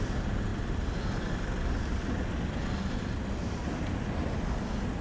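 Steady rush of wind on the microphone mixed with road noise from riding along an asphalt street.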